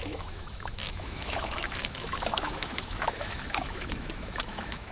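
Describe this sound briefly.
A canoe being paddled on calm water: water noises from the paddle and scattered light knocks.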